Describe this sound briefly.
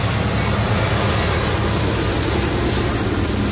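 Lead GE diesel-electric locomotives of a freight train passing close by, their diesel engines running with a loud, steady low drone.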